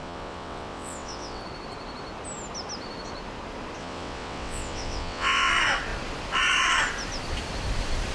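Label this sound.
crow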